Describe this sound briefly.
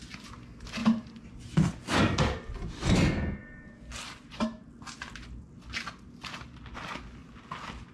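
Handling noise from a steel-framed packing crate as its top frame comes off: cardboard rustling and scraping.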